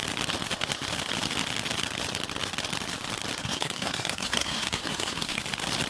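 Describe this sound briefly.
Two Broekhoff Color Cascada category 1 ground fountains burning side by side: a steady hiss of spraying sparks thick with crackling.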